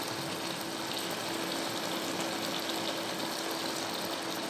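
Potato and ridge-gourd poppy-seed curry bubbling in a pan at a simmer: a steady run of many small pops and bursting bubbles, with a steady low hum underneath.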